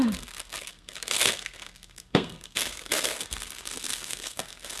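Packaging being crinkled and torn open by hand: irregular rustling with a few sharper crackles. A short falling vocal 'oh' at the very start is the loudest moment.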